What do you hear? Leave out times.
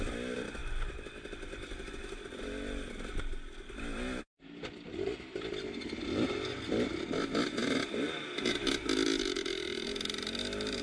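Dirt bike engine running under way on a rough trail, its pitch rising and falling again and again as the throttle opens and closes.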